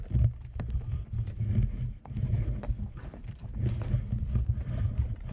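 Horse walking, its hooves clip-clopping in an uneven rhythm: sharp clicks over repeated low thuds.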